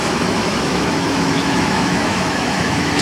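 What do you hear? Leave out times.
Battered mushrooms deep-frying in a large wok of oil, a steady sizzle stirred by a wire skimmer, over a steady low rumble.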